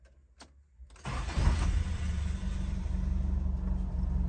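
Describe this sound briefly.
Toyota Venture's four-cylinder petrol engine started from the driver's seat: a few faint clicks.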